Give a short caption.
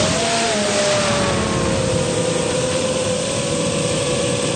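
5-inch FPV quadcopter's brushless motors and propellers whining under throttle over a rush of air noise.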